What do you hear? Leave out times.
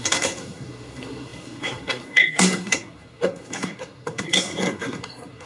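Scattered metal clicks and clanks from tools and parts being handled on a steel bench.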